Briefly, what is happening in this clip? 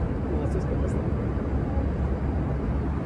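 Steady airliner cabin noise, a constant low rumble and rush of air, with a few faint light ticks over it.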